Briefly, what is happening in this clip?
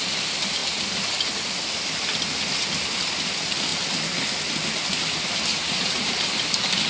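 Heavy storm rain falling steadily, drops hitting paving, a wooden railing and leaves as a dense hiss with many small sharp drop hits.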